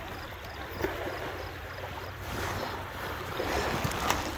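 Footsteps on sand and beach pebbles, with a few sharp clicks of stones knocking together, over a steady outdoor hiss.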